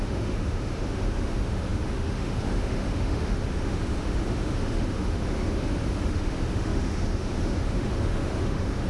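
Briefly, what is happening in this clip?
Steady flight-deck noise of a Boeing 747-200F on final approach: a constant rush of airflow and engine noise, with the landing gear down and flaps at 30.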